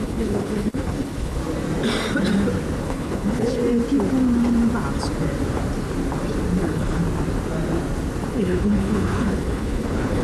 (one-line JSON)
{"title": "San Michele Church, Pavia, Italy - 04 - October, Tuesday 8am, foggy 11C, empty square few people passing by", "date": "2012-10-23 08:20:00", "description": "First day of fog of the season, early morning, empty square, birds and few people passing by. an old woman steps out of the church and talking to herself complains about the fog.", "latitude": "45.18", "longitude": "9.16", "altitude": "79", "timezone": "Europe/Rome"}